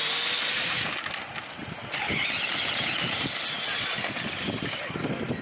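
Small battery-powered children's ride-on toy car moving over pavement: electric motor whine and the uneven rolling noise of hard plastic wheels, growing rougher and louder about halfway through.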